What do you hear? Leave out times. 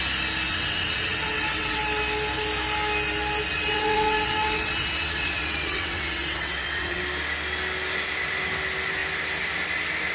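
Electric handheld trim router running steadily on plywood, its motor pitch sagging and recovering as it loads up in the cut, with a sharp knock or two as the wooden box is moved.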